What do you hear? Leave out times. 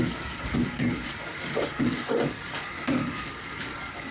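Motorised smart curtain opener travelling along the curtain rod, pulling the curtains open.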